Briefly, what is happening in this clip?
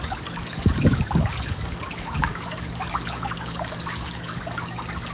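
A turtle urinating: a faint trickle of liquid over a steady low hum, with scattered low thumps in two spells.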